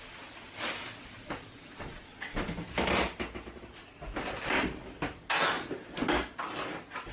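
Kitchen items being picked up and set down on a wooden worktop: a string of separate knocks and clunks, irregular, about one every second.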